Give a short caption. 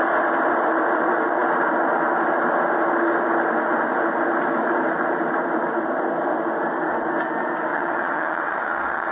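Red Arrows' BAE Hawk jets flying over in formation.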